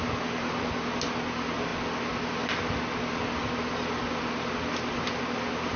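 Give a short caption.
Steady mechanical hum with a constant low drone, as from a fan or similar motor running. A few small sharp clicks sound over it as an Allen key works the bolts on the engine cover.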